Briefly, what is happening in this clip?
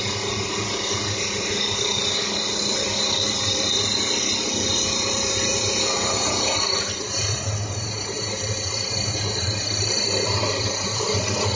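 CNC wood lathe turning a wooden vase blank: the cutter steadily shaving the spinning wood over the machine's running noise.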